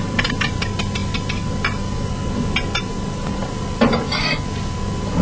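A wire balloon whisk clicking lightly and irregularly against a metal saucepan as tomato paste is scraped off it into the sauce, followed by a brief louder scrape about three and a half seconds in. Under it runs a steady hiss with a faint steady tone.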